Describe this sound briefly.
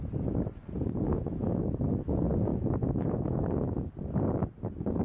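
Wind buffeting the microphone: a gusty low rumble that rises and falls unevenly throughout.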